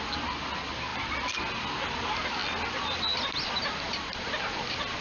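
Camera shutter clicking three times, the loudest about one and a half seconds in, over steady outdoor background noise with a few faint bird chirps.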